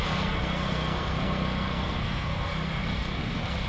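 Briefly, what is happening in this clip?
Motorbike engine running steadily while riding, with wind and road noise.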